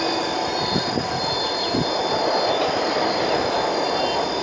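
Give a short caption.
Goods train of cement wagons running slowly, with a steady rolling rumble, while a locomotive horn sounds.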